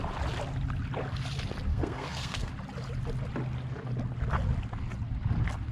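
Shallow seawater sloshing and splashing close to the microphone, with scattered short splashes and wind rumbling on the microphone. A faint steady low hum runs underneath.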